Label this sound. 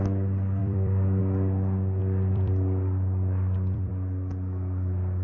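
gong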